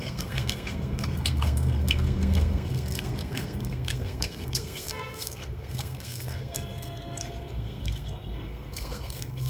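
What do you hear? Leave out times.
Close-miked eating sounds: a person chewing mouthfuls of rice and curry eaten by hand, with wet mouth clicks and some crunchy bites.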